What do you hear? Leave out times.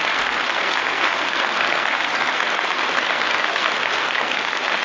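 Audience applause: a large crowd clapping in one long, steady round.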